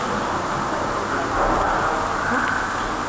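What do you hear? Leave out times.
Steady, loud hiss of recording noise, with a few faint clicks scattered through it.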